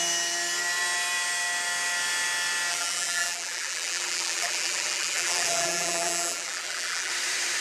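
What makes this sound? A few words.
angle grinder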